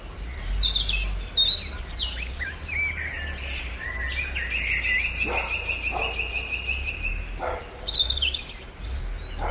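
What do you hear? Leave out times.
Small birds chirping and calling in many short, high chirps and whistles.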